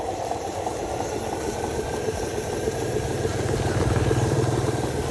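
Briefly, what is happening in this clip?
Radio-controlled Hino 500 model truck running under load.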